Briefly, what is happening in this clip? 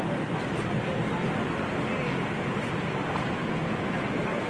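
Indistinct chatter from a group of people outdoors over steady, loud traffic noise.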